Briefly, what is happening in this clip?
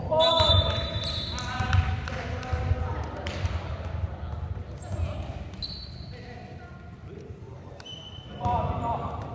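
A basketball bouncing and thudding on a hardwood gym floor during play, with sneakers squeaking and players' voices, echoing in a large sports hall.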